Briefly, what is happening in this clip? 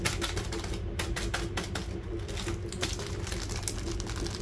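Plastic chocolate-bar wrappers crinkling and rustling in the hands, with dense small clicks and a few sharper taps as packets are picked up and set down on a hard tabletop. A steady low hum runs underneath.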